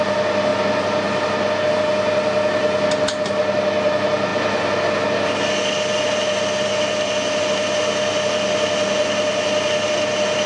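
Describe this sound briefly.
Metal lathe running while a boring bar cuts inside the bore of a bearing housing, a steady machining sound.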